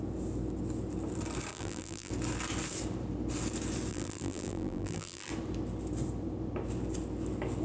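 Scissors cutting through a stack of tissue paper sheets: faint, irregular snips, with a cluster of cuts about one and a half to two and a half seconds in and another near the middle.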